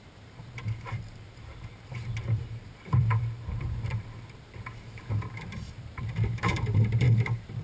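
Irregular knocks and thumps on a small fishing boat's deck as a landing net and rod are handled while a fish is unhooked, with a sharp thump about three seconds in and a cluster of knocks near the end.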